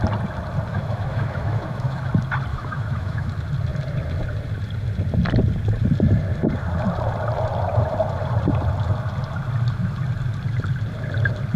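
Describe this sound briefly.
Muffled underwater ambience heard by a submerged camera.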